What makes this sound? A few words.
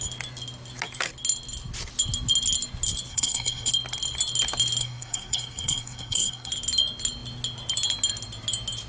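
wind chime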